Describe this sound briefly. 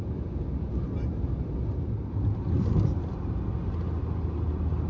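Steady low rumble of tyre and engine noise inside a car's cabin at highway speed, its low drone shifting in pitch a couple of times.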